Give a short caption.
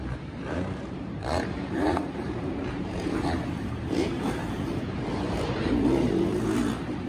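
Several supercross dirt bikes riding the track together, a steady, loud blend of engines rising and falling in pitch as the riders throttle on and off.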